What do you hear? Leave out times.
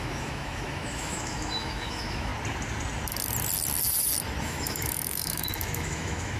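River water running steadily, with a few short louder bursts of hiss.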